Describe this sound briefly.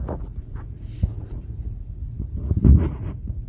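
Clicks and rustling from a handheld camera being moved about.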